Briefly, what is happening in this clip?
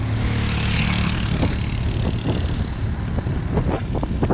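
A vehicle driving along a road.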